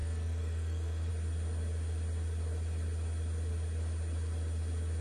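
A steady low hum that does not change, with no separate clicks or other events.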